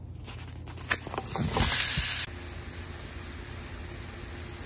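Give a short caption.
Food sizzling in a hot pan.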